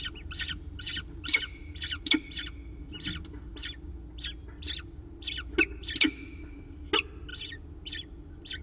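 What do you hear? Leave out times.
Downy peregrine falcon chick begging at a feeding.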